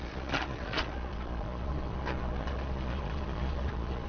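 JCB backhoe loader's diesel engine running steadily, with a few short sharp sounds over it.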